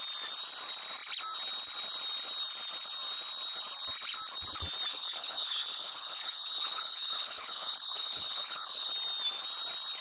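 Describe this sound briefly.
CNC Shark router spindle running with a steady high whine while a V-bit carves wood, the pitch dipping slightly now and then.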